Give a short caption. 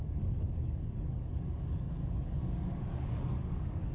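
Steady engine and tyre rumble inside a moving car's cabin.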